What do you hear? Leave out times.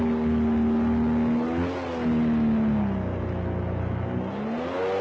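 Swamp buggy engine running under load as the buggy moves off.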